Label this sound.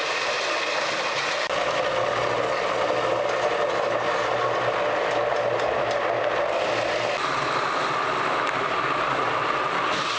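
blender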